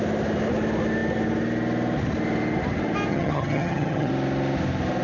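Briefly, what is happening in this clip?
A Datsun 280ZX Turbo and a Nissan 240SX racing at full throttle. The engine note climbs in pitch and drops back at each upshift, several times over.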